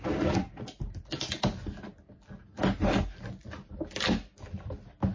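Scissors cutting through the tape and paper wrapping of a cardboard shoebox parcel, with the wrapping crackling and tearing in irregular short bursts.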